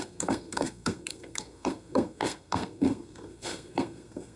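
Thick cassava cake batter being stirred by hand in a blender jar: a quick run of wet taps and knocks, about three or four strokes a second.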